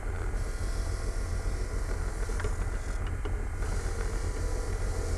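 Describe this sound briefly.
Bench grinder motor running steadily while the blade of a pair of antique limb clippers is sharpened against the wheel.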